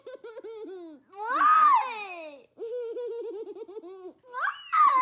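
A young girl giggling in quick, pulsing bursts of laughter, breaking twice into loud high squeals, about one and a half seconds in and near the end.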